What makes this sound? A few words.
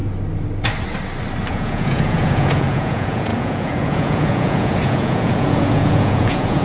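bus door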